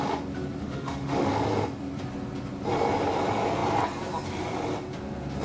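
Electric hand blender running, grinding sambal chilli paste; its steady motor tone swells every couple of seconds as the blade works through the mix.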